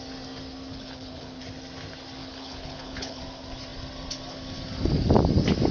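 Steady low mechanical hum over a hiss, then wind buffeting the microphone in loud, irregular gusts about four and a half seconds in.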